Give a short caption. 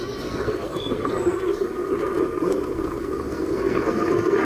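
Steady, muffled rushing of water heard through an underwater camera.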